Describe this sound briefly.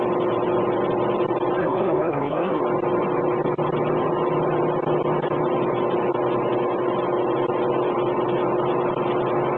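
A steady hum of a few held tones over an even hiss, unchanging.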